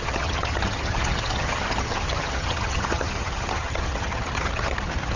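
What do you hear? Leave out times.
Heavy rain falling steadily: a dense, even hiss scattered with many sharp hits of single drops.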